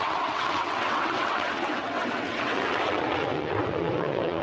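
A CF-18 Hornet's twin General Electric F404 turbofan jet engines roar loudly and steadily as the fighter flies its display, the roar deepening over the few seconds as it passes.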